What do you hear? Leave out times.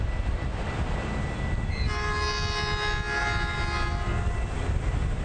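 Diesel locomotive's air horn sounding as an EMD F59PH-led commuter train approaches.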